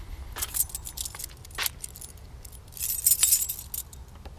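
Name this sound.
keys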